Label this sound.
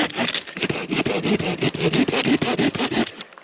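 hand saw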